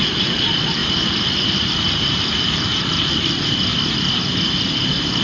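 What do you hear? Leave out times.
Nighttime insect chorus: a continuous high trill with a fast pulsing shimmer above it, over a low steady rumble.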